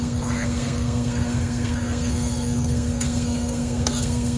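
Spatula stirring thick sticky rice in a metal wok, with a few light taps and scrapes against the pan about three and four seconds in, over a steady low hum.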